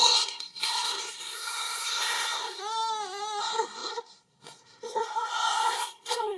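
A 14-week-old baby crying on being woken, in long breaths with a wavering pitch: a short cry, a long one of about three seconds, a pause about three and a half seconds in, then another cry.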